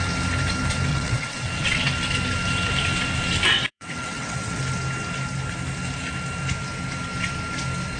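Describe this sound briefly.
Pieces of katla fish frying in hot oil in a steel kadai: a steady sizzle over a steady hum.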